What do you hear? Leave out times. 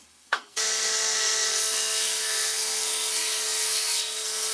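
Table saw running steadily while it bevels a block of solid beech: a steady hum with a whine on top.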